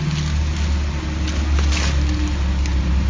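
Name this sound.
scissors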